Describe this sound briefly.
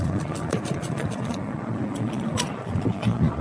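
Scattered small clicks and light taps of hands working on laptop parts, over faint steady background noise.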